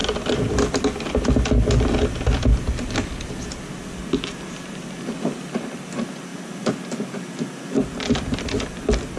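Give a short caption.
A small screwdriver turning out the screws in the back of a plastic Turnigy TGY-i6 RC transmitter case, giving many small clicks and plastic knocks as the case is handled on a desk.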